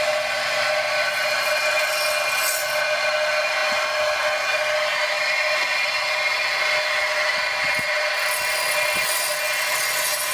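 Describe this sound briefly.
A tile saw cutting through a fossilized lightning whelk shell. It is a steady, loud whine with a grinding hiss as the blade is pushed slowly through the stone-filled shell.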